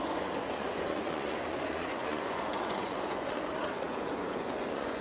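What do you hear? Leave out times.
G-scale model train rolling along garden-railway track with a steady running rattle of wheels on rail.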